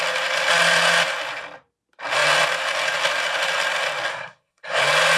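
Hyper Toy Pavati RC boat's small electric motor spinning the propeller through its reduction gear, run out of the water on throttle. It whirs in three bursts, two of about two seconds and a shorter one near the end, stopping dead between them.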